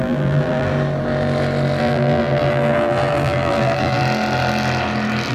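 Racing powerboats running at speed, a loud steady engine drone with a slight drop in pitch as they go by.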